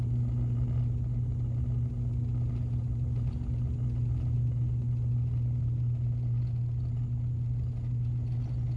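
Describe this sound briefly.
Loud, steady drone of an ATR 72-600's turboprop engines and six-bladed propellers at takeoff power, heard from inside the cabin. A deep propeller hum sits under the rumble of the takeoff roll and the lift-off into the climb.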